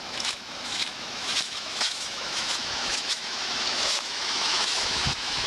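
Footsteps crunching through dry fallen leaves and dead grass at a walking pace, about two steps a second, with a steadier rustle of leaves and twigs building in the second half.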